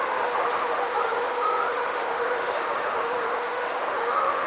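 Insect chirping: soft, evenly spaced high chirps about four a second over a faint steady hum.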